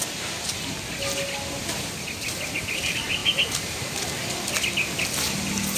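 Small birds chirping on and off, with a short run of quick chirps about three seconds in, and scattered light clicks or taps.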